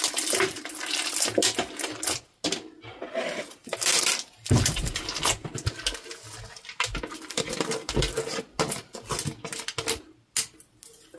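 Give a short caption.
Hands squeezing, kneading and pulling apart thick, wet slime packed with small beads, giving a continuous run of wet squelches, sticky tearing and crackling clicks, with a few louder pops.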